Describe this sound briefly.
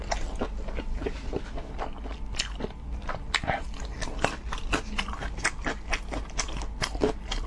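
A person biting and chewing soft, chewy braised food into a close lapel microphone.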